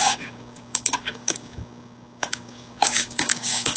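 Keys being typed on a MacBook keyboard: a few separate key clicks, a pause of about a second, then a quick run of keystrokes near the end. A brief soft hiss at the start.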